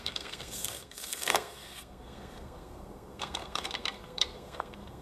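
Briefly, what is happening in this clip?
Parchment paper crinkling and rustling in irregular bursts as it is pressed and folded into a baking dish to line it.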